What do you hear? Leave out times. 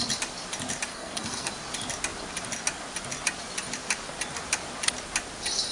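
German striking clock movement with only the time train fitted, running on a test stand: its escapement ticks steadily and evenly, the pinion leaves freshly smoothed.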